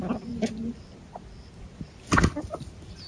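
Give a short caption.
Free-range domestic chickens clucking faintly while they feed, with a few sharp clicks.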